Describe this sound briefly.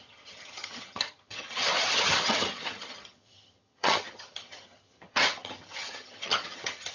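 Stiletto heels stomping on and crushing the foam airframe of a radio-controlled model aeroplane: many irregular sharp cracks and crunches of breaking foam and plastic, with a few longer stretches of continuous crunching.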